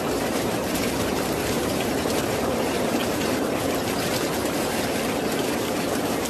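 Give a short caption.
Steady rain falling: a dense, even hiss of many drops that neither swells nor fades.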